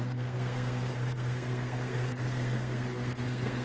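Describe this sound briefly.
Johnson outboard motor on an aluminium fishing boat running at steady cruising speed, a low even drone.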